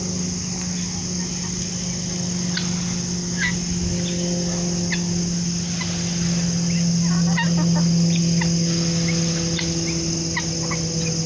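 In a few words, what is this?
chickens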